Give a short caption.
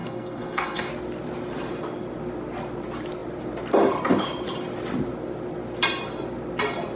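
Scattered short clicks and smacks of someone peeling shrimp by hand and eating them.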